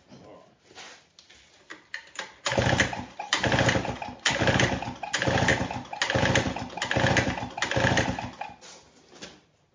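A 5 hp single-cylinder two-stroke Tohatsu outboard powerhead is cranked by its recoil pull-start about seven times in quick succession, starting about two and a half seconds in, each pull spinning the engine over for under a second. It is a compression test with the throttle wedged wide open and a gauge in place of the plug, so the engine is turned over but does not fire; the shaved head gives just over 140 psi.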